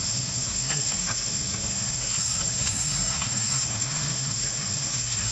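Steady high-pitched insect drone over a low, wind-like rumble, with a few faint short ticks or calls in the first half.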